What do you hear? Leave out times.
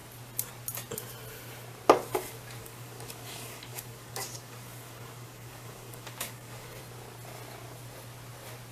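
A few light clicks and taps from handling nail tools at a cup of water on a tabletop.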